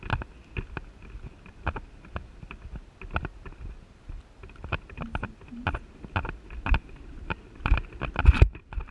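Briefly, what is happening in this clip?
A horse cantering on sand arena footing, heard close up from a camera on its head.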